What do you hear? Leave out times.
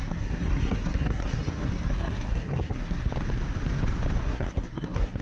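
Car driving along a rough forest road, heard from a camera mounted outside the car. Low wind rumble on the microphone is the loudest sound, over a steady crackle of tyres on a loose, gravelly surface.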